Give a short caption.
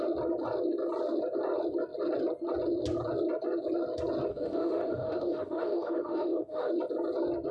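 Steady, rough machine drone, with frequent irregular light knocks and slaps as large corrugated board sheets are flipped and laid down on a pasting table.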